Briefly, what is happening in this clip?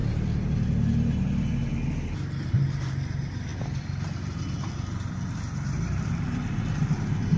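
Kubota 38 hp compact diesel tractor engine running steadily.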